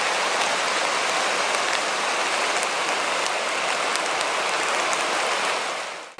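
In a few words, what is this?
rushing water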